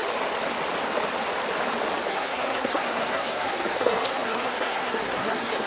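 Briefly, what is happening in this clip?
Shallow rocky stream rushing and splashing over stones and small cascades, a steady, dense water noise.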